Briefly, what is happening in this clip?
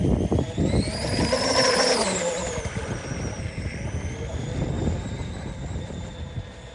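Scratch-built 1/12 scale Miss England radio-control model speedboat running at speed, giving the high whine of its scale V-drive gears.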